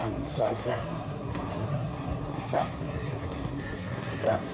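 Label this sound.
airplane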